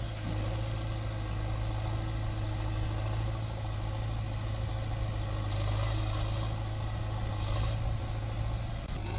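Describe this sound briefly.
Eicher 551 tractor's diesel engine running steadily at low revs, beside a JCB backhoe loader's diesel.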